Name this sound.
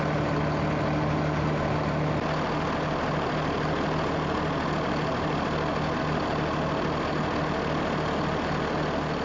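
truck engine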